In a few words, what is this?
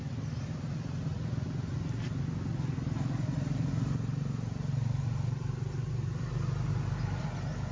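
vehicle engine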